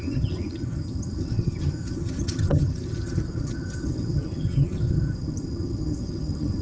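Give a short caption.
Late-summer field ambience.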